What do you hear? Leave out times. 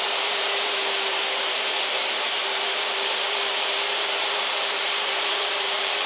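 Benchtop table saw's motor running steadily with a high whine.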